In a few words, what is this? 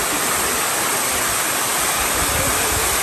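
waterfall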